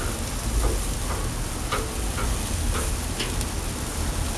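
Vegetables sizzling on a grill with a steady hiss, broken by scattered light clicks as the pieces are turned on the grate.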